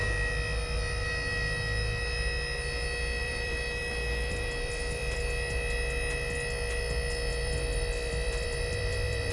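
Electric hydraulic pump of a portable scissor car lift running steadily, raising the car: a constant motor hum with several fixed tones.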